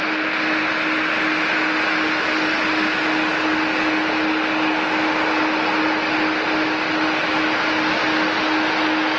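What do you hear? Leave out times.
Jet aircraft running steadily: an even hiss with a constant low hum held at one pitch.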